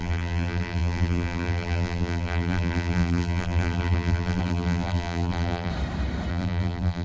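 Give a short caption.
CSX freight train of open hopper cars rolling past, with a heavy steady rumble of wheels on rail and thin high ringing from the wheels.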